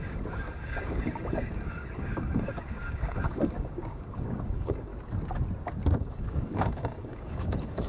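Wind buffeting the microphone aboard a small open boat, a steady low rumble, with a few sharp knocks about five and a half to six and a half seconds in.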